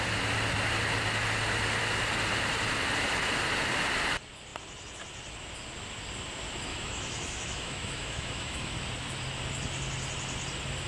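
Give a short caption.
Steady outdoor background hiss with a low hum underneath.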